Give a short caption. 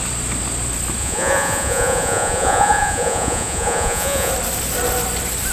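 Outdoor ambience with a steady high insect drone.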